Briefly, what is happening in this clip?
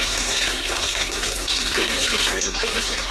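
Hot water poured from a metal kettle in a thin stream into the standing water of a toilet bowl, splashing steadily.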